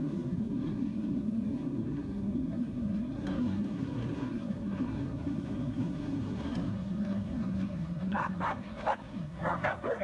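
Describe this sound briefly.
Steady low rumble of a truck driving on a dirt and gravel road, with scattered knocks from the rough surface.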